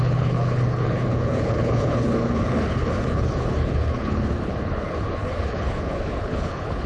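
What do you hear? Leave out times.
Steady road traffic passing close by on the bridge roadway, with wind on the microphone.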